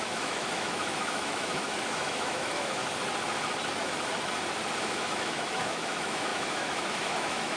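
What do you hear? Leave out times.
Rows of jute yarn winding machines running: a steady, dense mechanical clatter with a few faint ticks.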